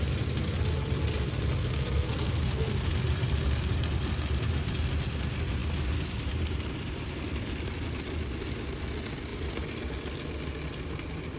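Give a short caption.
Automatic car wash running, heard from inside the car's cabin: a steady, loud rumble and hiss of the wash machinery and water on the car.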